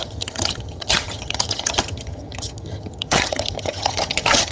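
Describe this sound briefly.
A foil trading-card pack wrapper being torn open and crinkled by hand.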